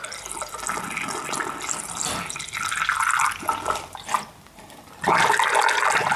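Central heating inhibitor liquid poured from a plastic bottle into a plastic funnel and running down through a pipe into a radiator: a steady trickling, which stops briefly about four and a half seconds in and then comes back louder.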